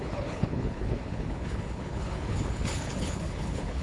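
Freight train's open-top goods wagons rolling past close by: a steady low rumble of steel wheels on the rails with scattered knocks, and a short burst of higher noise about three seconds in.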